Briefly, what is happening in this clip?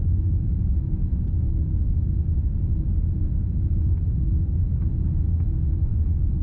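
Cabin noise inside a Boeing 787-10 at takeoff: a steady, deep rumble of its Rolls-Royce Trent 1000 engines and airflow, with a constant low hum underneath.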